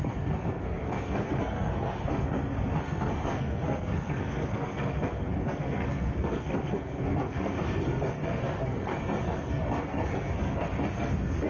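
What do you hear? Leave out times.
PHA-20 diesel-electric locomotive under way, heard from inside the cab: a loud, steady running noise of engine and wheels, with the clickety-clack of wheels over the rail joints.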